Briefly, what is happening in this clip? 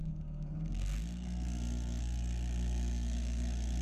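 Yamaha PW50's 49 cc two-stroke single-cylinder engine running under way, recorded close up from the handlebars.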